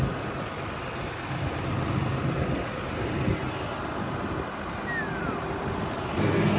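Tractor engine running steadily while pulling a land-levelling scraper through loose, dry soil. About six seconds in, the engine hum gets louder and fuller. A brief falling squeak comes near the middle.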